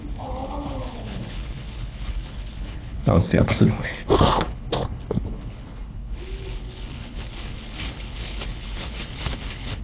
Soundscapes > Nature
Leaves Rustling
Foley sound made by rubbing crumpled paper balls against one another
Leaf-rustle, bush-rustling, leaves